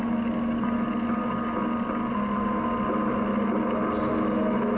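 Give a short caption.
Steady low drone of several held tones over a faint hiss.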